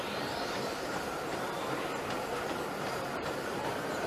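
Steady rumbling, hissing background noise of gym machinery, even in level, with a few faint clicks.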